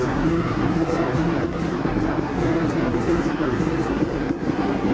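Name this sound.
hum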